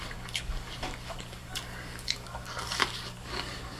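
Close-up crunching and chewing of crispy breaded bullhead meat: irregular crisp crackles as the coating is bitten through and chewed.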